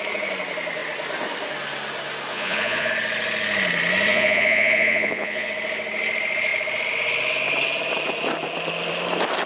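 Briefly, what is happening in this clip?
Supercar engine in traffic, heard from inside a following car.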